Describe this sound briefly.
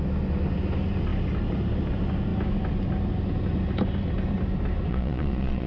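Diesel engine of a Volvo EC220DL hydraulic excavator running steadily, heard from inside its cab; the engine note shifts slightly a few times.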